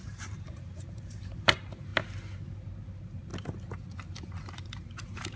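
Light clicks and taps of AA batteries being handled against a plastic charger and tabletop, two sharper clicks about one and a half seconds in, then a scatter of smaller ones, over a low steady hum.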